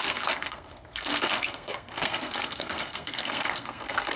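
Potato chip bag crinkling as it is pulled and worked open by hand: a dense run of crackles, with a brief lull about half a second in.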